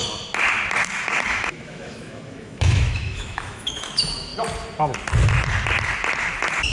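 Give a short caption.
Table tennis rally: the celluloid-type ball clicking off the rackets and bouncing on the table in quick, uneven succession, with a few heavier thumps among the strokes.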